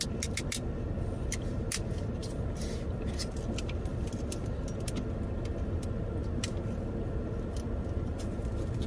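Metal screw cap of an aluminium drink bottle being twisted open: a brief hiss, then a quick run of sharp clicks as the seal gives, and one more click a second later, over a steady low hum.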